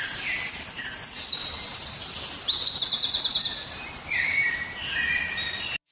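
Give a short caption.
Several small birds chirping and whistling, many short phrases overlapping.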